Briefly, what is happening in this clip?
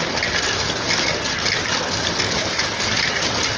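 Marbles rolling along the clear plastic rails of a Gravitrax marble run and clattering over the track pieces: a steady rattle made of many small clicks.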